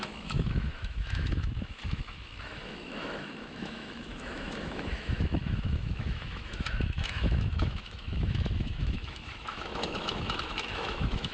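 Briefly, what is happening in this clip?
Mountain bike riding a dirt downhill trail: gusty rumble of wind and tyres over the ground.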